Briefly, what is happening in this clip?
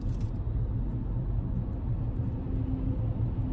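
Steady low road and engine rumble inside a moving car's cabin.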